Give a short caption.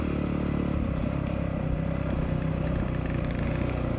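Dirt bike engine running under the rider, heard from on board, its pitch rising and falling again and again as the throttle opens and closes.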